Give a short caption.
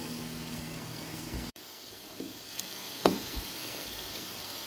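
Battered potato strips deep-frying in hot oil in a karahi: a steady sizzle.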